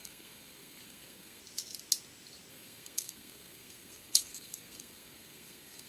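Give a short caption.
Sharp, light clicks and ticks, some in quick pairs and clusters, as the gears and synchronizer parts on a Borg Warner T-10 transmission mainshaft are handled and shifted by gloved hands.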